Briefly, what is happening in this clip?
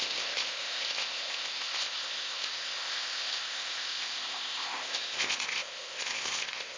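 Vacuum cleaner running steadily as its crevice tool sucks up a pile of dust, twigs and small plastic bits from a rug, with frequent sharp crackles and clicks as the debris is pulled in.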